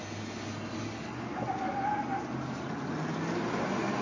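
The Ford 460 big-block V8 of a 1991 F-250 pickup pulls the truck along, heard from inside the cab. It grows steadily louder as the truck accelerates.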